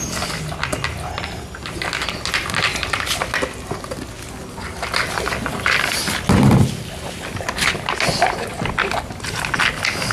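Pit bull puppies eating dry kibble from bowls and moving about on a wooden table: scattered clicks, crunches and small knocks, with one loud thump about six and a half seconds in.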